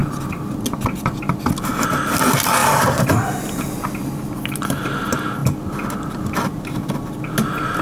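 Small clicks and light scraping from hand-handling the open floppy drive's head carriage and metal frame, with a louder rustling scrape about two and a half seconds in, over a faint steady hum.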